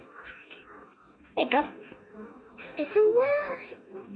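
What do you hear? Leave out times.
A child's indistinct voice in a small room, mixed with rustling and knocks from a handheld toy camera being moved and swung on its string.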